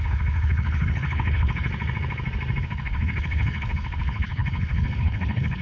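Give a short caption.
Small tractor's diesel engine running steadily as it drives across a field with its mounted boom sprayer spraying.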